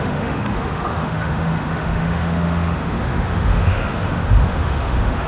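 Outdoor ambience of a steady low motor hum, like road traffic, with faint distant shouts from the pitch and a single faint sharp click about half a second in.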